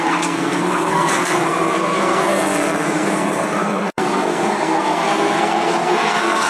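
Several stock car engines running hard as the cars race round the oval, their engine notes overlapping. The sound cuts out for an instant about four seconds in.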